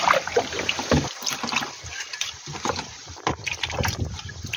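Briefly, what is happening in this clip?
Cleaning liquid sloshing and splashing in a plastic basin as a brake drum is scrubbed in it by hand, with irregular splashes and scrubbing strokes and liquid poured in from a jug.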